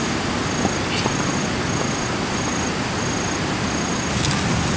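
An insect repeats a high, even chirp about every two-thirds of a second over a steady outdoor rushing background. A few light knocks of wood and stone are heard as firewood and stones are set at a fire pit.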